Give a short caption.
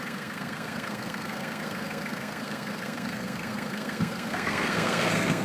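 Car engine idling, heard from inside the cabin.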